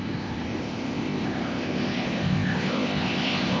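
A motor vehicle's engine, growing steadily louder as it approaches, with a low steady hum.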